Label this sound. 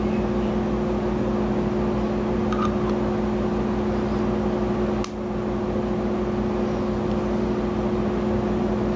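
machine hum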